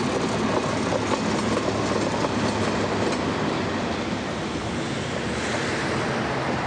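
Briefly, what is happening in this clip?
DB class 218 diesel locomotive hauling a rake of coaches past, its engine running under the clatter of the coach wheels on the rails.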